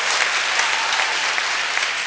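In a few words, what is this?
audience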